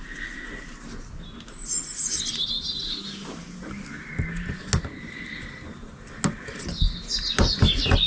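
A small bird singing two quick twittering phrases that step down in pitch, one about one and a half seconds in and one near the end. A few sharp clicks come from the metal screw and screwdriver being handled.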